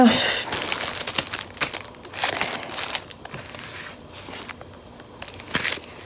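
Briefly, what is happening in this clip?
Plastic packaging and sheets of clear stamps crinkling and rustling as they are handled, in scattered bursts.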